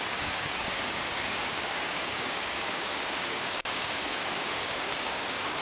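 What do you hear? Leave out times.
Waterfall: falling water rushing steadily and evenly, with a bright hiss from the spray.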